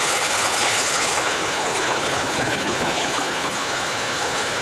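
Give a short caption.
Mixed freight train hauled by a DB Cargo class 193 Siemens Vectron electric locomotive passing close by.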